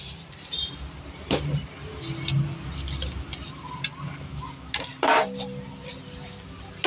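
Small plastic bonsai pot being squeezed and worked off a root-bound root ball: the plastic gives three sharp clicks and knocks among soft handling rustle. The loudest comes a little past halfway, as the root ball slips free.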